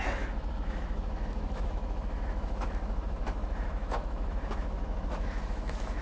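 Hero Xpulse 200 4V's fuel-injected single-cylinder engine idling steadily on a cold start after a night of snowfall, with faint regular ticks.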